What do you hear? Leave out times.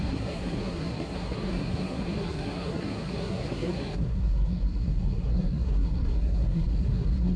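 Airbus A320 cabin noise: a steady hum with a faint high whine while the aircraft is pushed back.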